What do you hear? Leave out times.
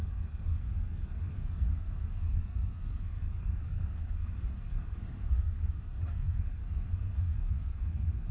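Steady low rumble of an airliner cabin as the jet taxis on the ground.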